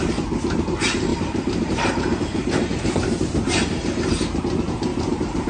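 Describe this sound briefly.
An engine running steadily, with scattered clicks and knocks over it.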